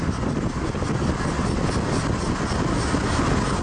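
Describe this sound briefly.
Two Canadian Pacific diesel freight locomotives passing close by, a steady heavy rumble.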